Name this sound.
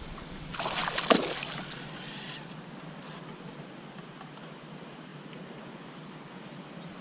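water splash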